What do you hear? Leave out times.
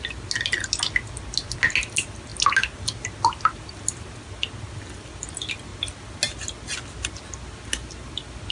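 Stainless-steel potato masher pressing soft boiled bottle gourd in a wire-mesh strainer: faint wet squishes and scattered small clicks of metal on the mesh.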